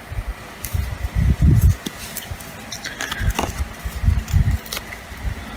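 Small handling sounds of paper planner stickers being peeled off a sheet and pressed onto the page: scattered light clicks and ticks, with a few dull taps of hands on the planner and desk about one and a half seconds in and again near four and a half seconds.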